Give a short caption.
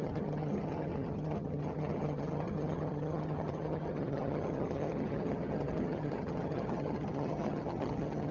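Steady wind and road noise of a Honda Goldwing GL1800 at highway speed, heard from the rider's seat, with the flat-six engine's even drone underneath.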